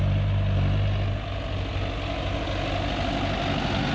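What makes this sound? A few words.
tractor engine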